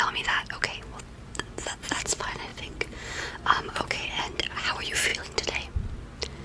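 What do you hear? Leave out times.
Close-up whispering into a microphone, in several short phrases with pauses between them.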